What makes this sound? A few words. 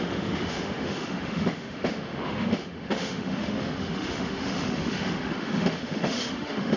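freight train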